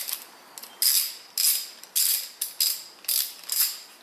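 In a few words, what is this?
tap wrench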